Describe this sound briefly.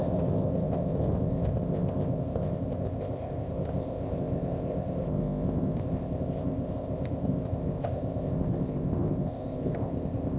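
Wind rushing over the microphone of a bicycle-mounted camera, with tyres rolling on wet tarmac, as a cyclocross bike rides at about 15 to 18 mph. The noise is steady and low.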